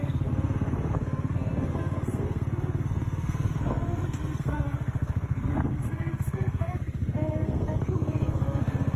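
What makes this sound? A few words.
motorcycle engine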